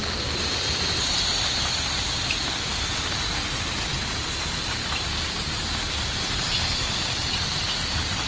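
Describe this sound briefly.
Steady rain falling: a constant hiss with a low rumble underneath.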